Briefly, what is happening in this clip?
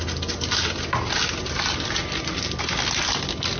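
Plastic wrapper crinkling and crackling as it is handled, in irregular bursts throughout.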